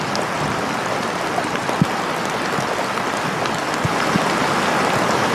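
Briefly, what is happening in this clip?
Steady rain falling.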